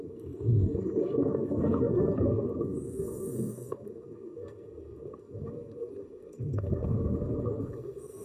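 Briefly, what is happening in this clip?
Breathing through a scuba regulator in air.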